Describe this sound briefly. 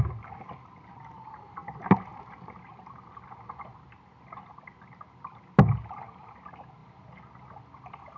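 Kayak being paddled through calm water, with irregular sharp knocks and splashes from the paddle.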